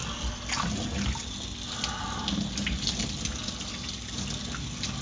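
Water running steadily from a kitchen sink's pull-out sprayer, splashing onto a wet dog's coat and into a stainless steel sink.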